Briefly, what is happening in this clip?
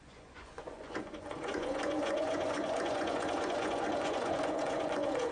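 Bernina sewing machine stitching in two runs.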